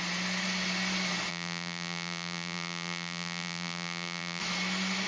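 Countertop blender running at one steady speed, puréeing avocado with evaporated and condensed milk in a full jar: a loud, even motor hum under a whirring hiss.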